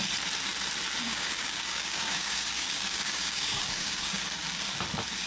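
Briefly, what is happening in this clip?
Chopped tomato and onion sizzling in a small nonstick frying pan on a gas burner while a wooden spatula stirs and scrapes through it, with scattered light knocks of the spatula on the pan.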